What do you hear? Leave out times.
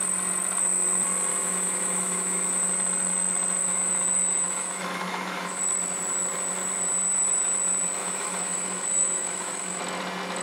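Milling machine spindle running with a 1/4-inch carbide end mill cutting into the teeth of a hardened steel rack.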